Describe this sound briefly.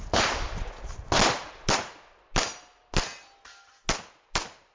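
Some twenty pistol shots from a stainless Dan Wesson PM7 1911 in .45 ACP, fired singly and in quick pairs during a timed IDPA course of fire. Between strings there is the rustle and scuffing of the shooter moving.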